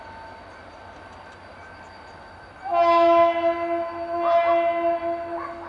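GM GT-22 diesel locomotive's horn sounding one long blast of about three seconds, starting about halfway through, with the lowest note dipping a few times. Before it only a faint steady background.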